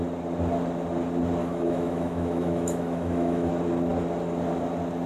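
Steady mechanical drone made of several fixed pitches stacked together, with a single sharp click about two and a half seconds in.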